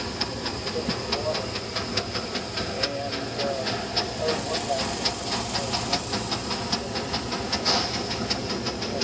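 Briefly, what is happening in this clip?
Live-steam model of a Great Northern S-2 locomotive (Aster, gauge 1) running past with a fast, even beat of exhaust chuffs over a steady hiss of steam.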